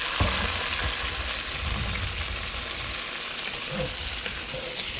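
Chopped bacon sizzling steadily as it fries in its own grease in a pot on high heat, stirred with a wooden spatula that gives a few light knocks against the pot.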